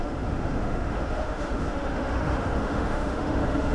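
Yamaha R15 single-cylinder motorcycle under way at steady low speed: even engine drone mixed with low wind rumble on the microphone.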